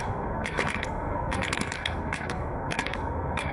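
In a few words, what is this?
paintball gun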